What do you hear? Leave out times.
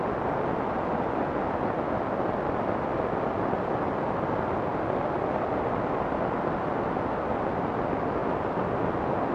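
Steady, soft white noise: a smooth, even hiss with little treble and no separate drops or clicks.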